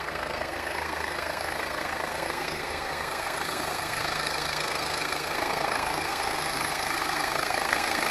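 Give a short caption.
Rescue helicopter approaching low overhead, its rotor beat growing steadily louder.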